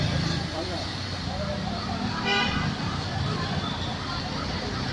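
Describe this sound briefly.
Road traffic with vehicle horns honking repeatedly.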